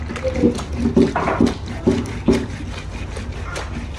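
Water sloshing and squelching as hands squeeze and rub pounded bitter leaf in a plastic basin of water. Several short pitched calls are heard over it in the first two and a half seconds.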